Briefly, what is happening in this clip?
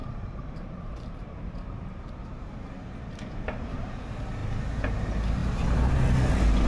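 A motor vehicle passes close by.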